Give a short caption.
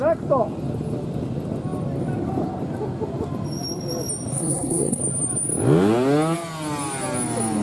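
Trials motorcycle engine blipped and revved in short bursts as a rider works through a rock section.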